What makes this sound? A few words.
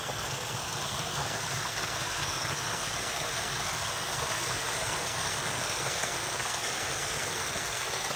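waterfall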